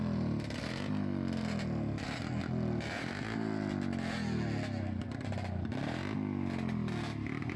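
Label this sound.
motorcycle engine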